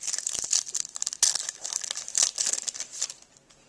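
Foil hockey-card pack wrapper being torn open by hand, crinkling and tearing in a rapid run of crackles that stops about three and a half seconds in.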